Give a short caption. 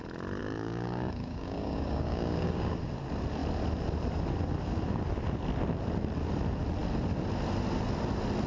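Yamaha Raptor 700R's single-cylinder four-stroke engine, with a Pro Circuit exhaust, pulling hard under load on sand.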